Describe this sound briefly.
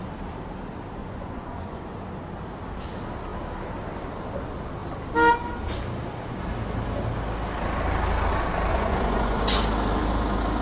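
A New Flyer D60 articulated diesel bus running in city traffic and pulling up close by.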